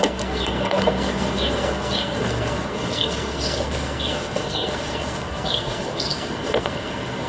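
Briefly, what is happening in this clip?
Occasional sharp clicks and small rattles of a screwdriver working the metal windscreen screws and washers on a Honda CBF125's plastic fairing. Behind them, a bird chirps over and over in short, high notes.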